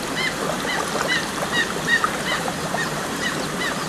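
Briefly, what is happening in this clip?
Charcoal crackling in a chimney starter, a steady run of small sharp pops and crackles.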